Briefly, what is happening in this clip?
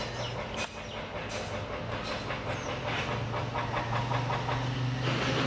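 Loud continuous mechanical rumble with a steady low hum and many irregular sharp clicks.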